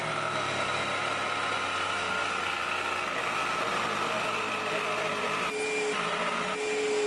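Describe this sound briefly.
Electric jigsaw cutting a circle in a thick wooden speaker baffle, with a shop vacuum running alongside and giving a steady whine.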